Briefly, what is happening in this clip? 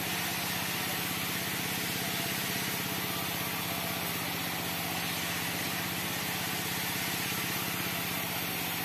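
A band sawmill running steadily and sawing a pine log lengthwise: a continuous loud whir of the saw blade and its drive, with no breaks.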